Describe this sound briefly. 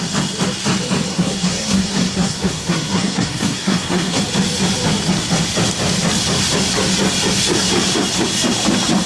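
Steam locomotive working a passenger train toward the listener: rhythmic exhaust beats and steam hiss, growing steadily louder as it approaches.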